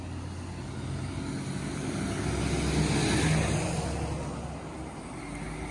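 An articulated lorry driving past close by. Its diesel engine and tyre noise build to a peak about halfway through, then fade, and a second lorry can be heard approaching near the end.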